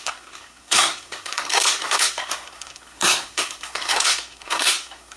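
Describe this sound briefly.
Nerf Longstrike spring-plunger dart blaster being worked and fired again and again.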